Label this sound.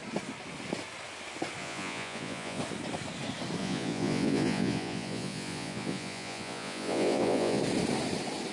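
wind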